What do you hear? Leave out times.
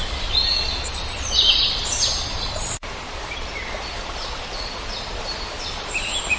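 Wild birds calling and singing outdoors.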